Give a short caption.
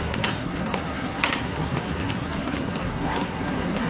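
Outdoor street noise with a motor vehicle engine running.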